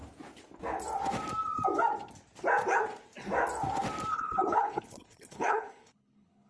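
Pet dog barking in short bursts, the same run of barks repeating about every three seconds as a loop. The barks stop about five and a half seconds in and faint steady tones take over.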